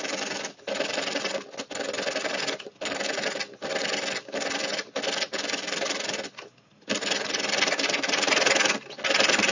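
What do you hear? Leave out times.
Hand hacksaw cutting through a PVC pipe wrapped in masking tape.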